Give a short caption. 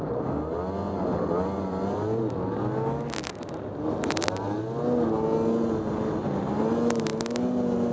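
Lynx Commander snowmobile engine running under load through deep powder snow, its pitch rising and falling with the throttle. Several sharp knocks sound along the way.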